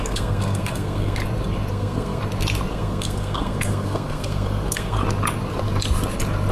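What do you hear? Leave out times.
Close-miked eating of sea snails in sauce: wet sucking, smacking and chewing, with many short sharp clicks throughout, over a steady low hum.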